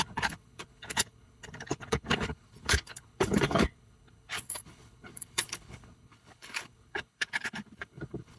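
Irregular clinks, knocks and rattles of metal parts being handled on a wooden workbench: the steel pole and mounting plate of a ceiling TV bracket being turned and set down, with loose bolts and washers clinking. The loudest knocks come about three to four seconds in.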